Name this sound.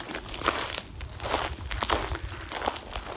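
footsteps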